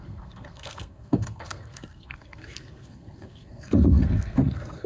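Small knocks and clunks on a plastic kayak hull, with a louder, deep thump about four seconds in and a smaller one just after.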